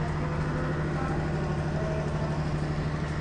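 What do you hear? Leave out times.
Diesel train engine running with a steady low drone as the train rolls slowly through a station.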